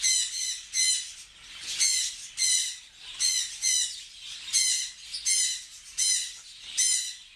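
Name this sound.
parrot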